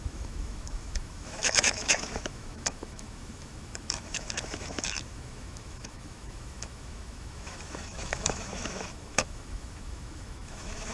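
Close, irregular rustling and sharp clicks from a hand working a fishing reel's handle right against the microphone, coming in four short spells.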